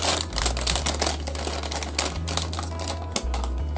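Clear plastic packaging of small refillable plastic glue bottles being opened and handled by hand: a run of crinkles and small clicks, densest in the first half second, then scattered clicks.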